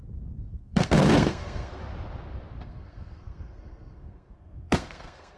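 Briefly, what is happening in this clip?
Daytime aerial fireworks bursting.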